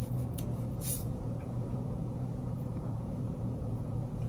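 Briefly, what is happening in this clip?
Steady low hum of office room tone.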